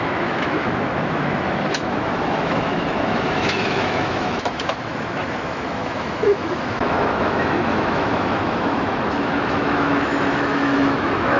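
Steady road traffic noise from passing cars and buses, with a few sharp light knocks about one and a half and four and a half seconds in.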